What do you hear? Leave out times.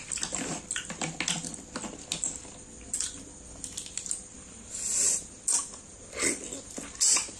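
Close-up eating sounds of green mussels being sucked from their shells by hand: wet smacks, slurps and sharp clicks.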